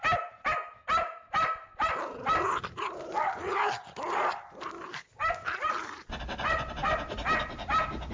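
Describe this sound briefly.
Dogs barking aggressively over and over, mostly short sharp barks in quick runs, with a few longer barks that bend in pitch. The background hiss cuts in and out abruptly where separate recordings are joined.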